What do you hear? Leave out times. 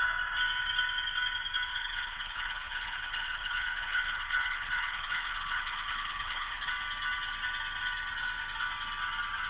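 MRC 1803 sound decoders in HO-scale Walthers Proto 2000 ALCO PA and PB diesel locomotives playing a diesel engine sound through their small onboard speakers, thin with little bass, together with the clatter of the model cars rolling over track. The engine sound is steady.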